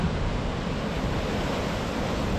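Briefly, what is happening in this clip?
Sea waves breaking and churning against shore rocks and concrete breakwater blocks, a continuous rush of surf that swells louder in surges several times. Wind buffets the microphone underneath as a low rumble.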